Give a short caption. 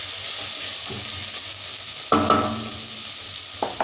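Sliced onion, carrot and capsicum sizzling in hot oil in a frying pan while being stirred.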